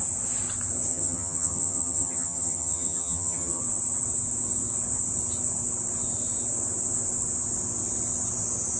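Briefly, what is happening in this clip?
Steady high-pitched chorus of insects, unbroken throughout.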